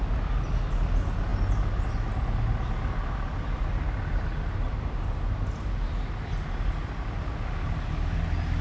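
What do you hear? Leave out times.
A motor vehicle engine running and driving past on a nearby road.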